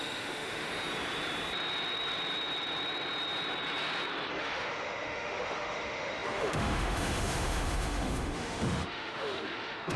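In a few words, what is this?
jet aircraft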